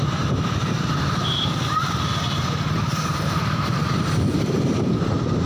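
Steady low rumble of a vehicle riding along a street, engine and wind on the microphone mixed together, with faint voices in the background near the end.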